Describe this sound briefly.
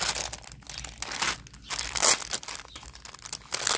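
Thin plastic packaging crinkling and rustling in irregular bursts as hands handle and empty a small bag of embroidery floss skeins.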